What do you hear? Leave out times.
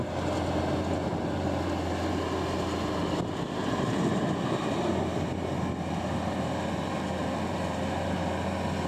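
Bobcat S630 skid steer loader's diesel engine running steadily under load while the machine is driven and its lift arms and bucket are worked.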